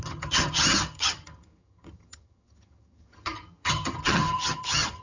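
Cordless drill spinning a socket on an extension to run nuts off a bumper mounting bracket: two runs of the motor, the first right at the start and the second about three and a half seconds in, with a steady whine.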